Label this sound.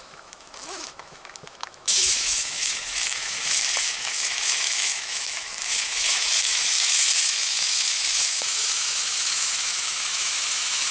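frying bacon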